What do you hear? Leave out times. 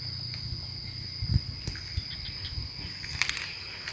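Insects droning with a steady, high-pitched whine, over a faint low rumble, with a couple of soft knocks.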